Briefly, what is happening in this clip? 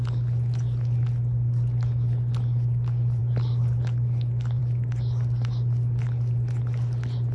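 A small dog licking and nibbling at another dog's head and ear up close, a run of quick wet mouth clicks, over a steady low hum.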